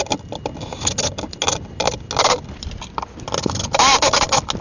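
Cordless drill driving wood screws into a pine cleat in several short bursts, the motor whining as each screw bites into the wood; the longest, loudest burst comes about four seconds in.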